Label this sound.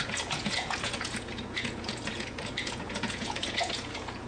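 developing tank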